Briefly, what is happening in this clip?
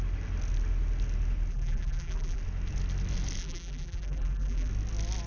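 Ex-military Land Rover 110 hard top driving in heavy rain, heard from inside the cab: a steady low engine and drivetrain drone under the hiss of rain and wet road.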